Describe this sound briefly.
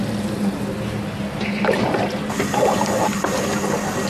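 A wooden spatula stirring rice in a pot of hot water and milk.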